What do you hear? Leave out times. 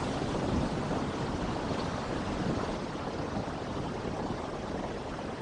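Sea surf breaking and washing over rock ledges.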